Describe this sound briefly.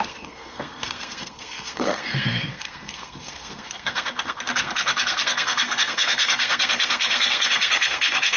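A scratch-off lottery ticket being scratched, with quick repeated scraping strokes across its coating.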